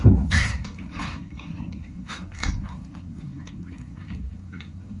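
Spicy cheese puff balls being bitten and chewed: a loud crunchy bite at the start, then a run of smaller crunches and crackles as the chewing goes on.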